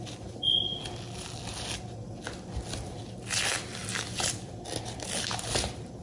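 Soft, scattered tearing and crinkling as the membrane is peeled off the back of a rack of raw beef ribs and the rack is handled on plastic wrap. Several short scrapes, louder around the middle.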